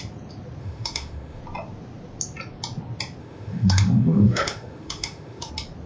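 Computer mouse buttons clicking, faint and sharp, about a dozen single and double clicks at an irregular pace. A brief low sound comes about four seconds in.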